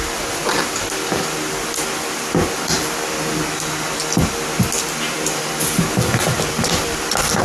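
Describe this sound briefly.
Irregular small clicks and taps of metal audio jack plugs and a test probe being handled on a tabletop while soldered cables are checked.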